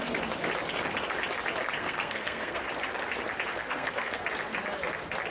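Audience applauding: dense, steady clapping from many hands that eases off near the end.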